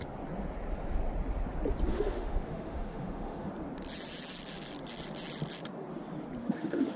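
Shakespeare spinning reel's drag buzzing as a hooked trout takes line: once briefly at the start, then for about two seconds midway. Stream water runs steadily underneath.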